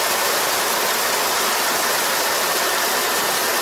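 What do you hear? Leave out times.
Rice combine harvester running under load as it cuts and threshes rice, a loud, steady mechanical din with a faint high whine.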